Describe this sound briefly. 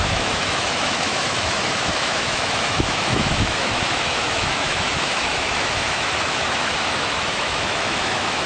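Small waves breaking in the shallows and washing up a sandy beach, making a steady, loud hiss of surf.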